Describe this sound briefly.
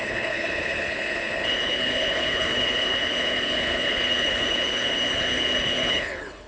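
Electric hand mixer whipping cream in a glass bowl.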